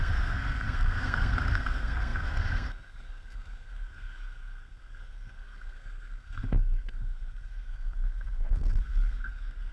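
Wind buffeting the microphone and water rushing along the hulls of a trimaran sailing upwind. It is loud at first, then drops to a quieter rush about two and a half seconds in, with two louder gusts of low rumble later on.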